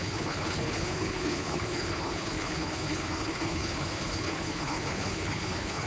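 Diesel engines of a Baja Aqua 54 motor yacht running under way, heard from the helm station as a steady, loud drone mixed with the rush of wind and water.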